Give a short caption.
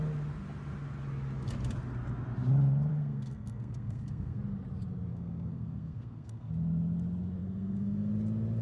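Volkswagen Golf R32 Mk5's 3.2-litre VR6 engine, heard from inside the cabin. It is held at steady revs.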